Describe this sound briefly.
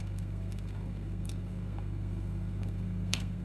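Paper backing being picked up and peeled off a sticky sand-painting board: faint, scattered crackles and short tearing sounds.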